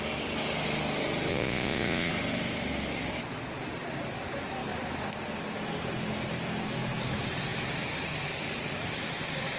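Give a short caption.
Steady rain falling on a wet street.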